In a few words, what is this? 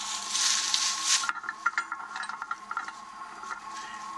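chain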